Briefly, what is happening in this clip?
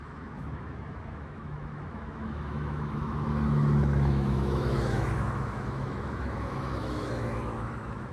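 Road traffic on a wide city road: cars and motorcycles pass one after another over a steady traffic hum, with several distinct swells as vehicles go by.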